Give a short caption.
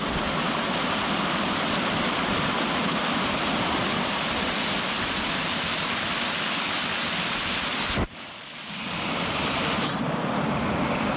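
Waterfall pouring over rock ledges: a steady, full rush of falling and splashing water.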